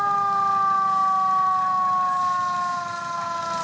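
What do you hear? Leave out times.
A siren winding up and coasting down. It gives a few short rising whoops.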